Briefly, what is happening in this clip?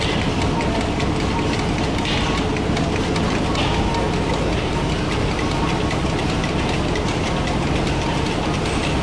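Small stationary steam engines running steadily: a continuous mechanical clatter made of quick, even ticks.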